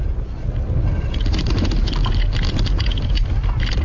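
Wind buffeting the microphone of a bicycle-mounted action camera. From about a second in, the bicycle rattles with dense clicks as it rolls over rough cobblestones.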